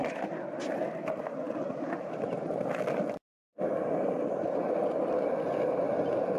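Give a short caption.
Skateboard wheels rolling.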